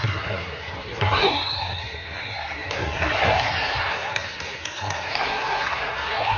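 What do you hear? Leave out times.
A basketball being dribbled on a hardwood gym floor, with many indistinct voices of players and spectators echoing in the large hall.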